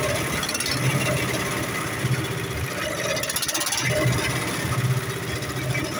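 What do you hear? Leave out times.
Small diesel engine of a concrete mixer running steadily with a low, pulsing beat. A few brief hissy bursts come over it now and then.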